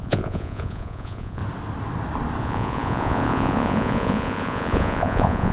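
Riding a mountain bike: wind rumbles on the microphone and tyre noise grows louder from about two seconds in, with a sharp click near the start and a couple of knocks near the end.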